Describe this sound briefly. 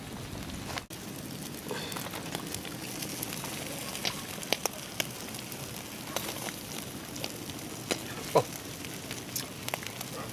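Small open fire of dry twigs and driftwood crackling, with irregular sharp pops over a steady hiss, as whole fish grill on it.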